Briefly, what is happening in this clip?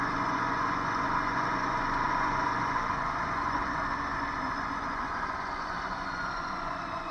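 Engines of motorcycles and other vehicles running and idling in congested road traffic, a continuous mix.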